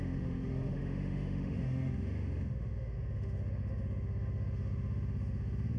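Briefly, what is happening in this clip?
Honda Transalp 600's V-twin engine under way on a dirt trail, its revs rising and falling with the throttle.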